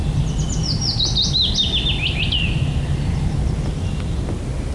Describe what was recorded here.
Vogelsang, trees now grow unhindered throughout this abandoned Soviet military base, now a nature reserve. It is a 2km walk from the station or nearest road. One is free to explore the derelict buildings, which are open to the wind and weather. It is an atmospheric place that surprises with unexpected details like colourful murals and attractive wallpapers in decaying rooms. There is a onetime theater and a sports hall with ancient heating pipes dangling down the walls. Lenin still stands carved out in stone. Forest wildlife is abundant and the springtime birds a joy to hear.